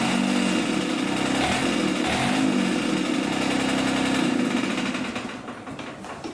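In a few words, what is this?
diesel engine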